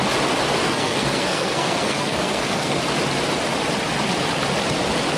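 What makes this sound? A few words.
creek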